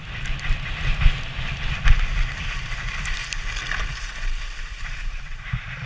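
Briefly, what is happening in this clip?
Sledge runners scraping and hissing over packed snow at speed, with wind rumbling on the camera microphone.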